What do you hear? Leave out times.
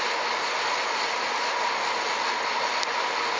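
Hot-air popcorn-popper-style coffee roaster running, a steady fan rush with a thin whine, as the beans tumble in a roast that has reached first crack.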